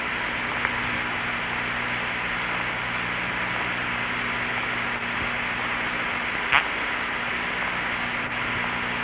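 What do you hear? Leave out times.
Steady hiss and static of an open air-to-ground radio link with a low hum underneath, broken by a few short clicks.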